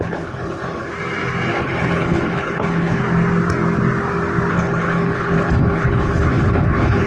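Steady low mechanical hum with a sharp click about two and a half seconds in, and a rumble that grows over the last two seconds.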